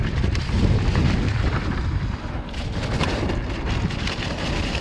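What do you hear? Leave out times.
Mountain bike riding down a leaf-covered dirt trail: tyres rolling over dirt and dry leaves under a heavy rumble of wind buffeting the microphone, rising and falling with the terrain.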